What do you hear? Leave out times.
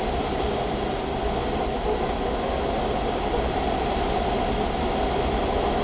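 Steady rush and deep rumble of air streaming over the canopy of a Grob 103 two-seat glider in gliding flight, heard from inside the closed cockpit.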